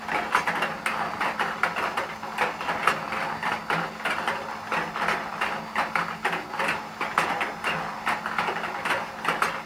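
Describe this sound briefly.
Meccano ball-rolling machine running: table tennis balls clank and rattle down its metal ramps and rails in a continuous stream of quick light clicks and knocks, over a steady low hum.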